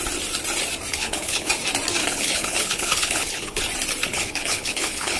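Metal wire whisk stirring dry flour mix in a plastic bowl: a continuous fast scratchy rustle full of quick light ticks.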